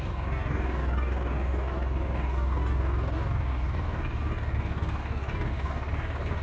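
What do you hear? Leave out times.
Hattat 240s compact tractor's diesel engine running steadily as the tractor is driven over rough grass and down a muddy track, its pitch shifting a little with the load.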